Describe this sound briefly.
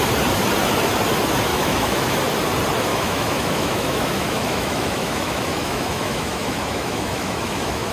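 Steady rush of a mountain creek's flowing water, slowly growing fainter.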